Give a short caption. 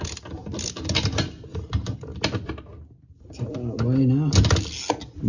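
Ratchet handle clicking as it turns a crow's foot spanner on a long extension, working the tap connector nut up behind a basin.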